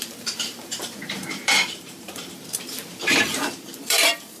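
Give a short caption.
Chopsticks scraping and knocking against a small frying pan, with the pan clattering on the gas stove's burner grate in irregular knocks.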